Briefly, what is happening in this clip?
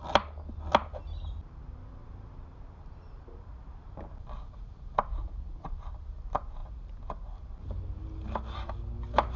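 Kitchen knife chopping vegetables on a board.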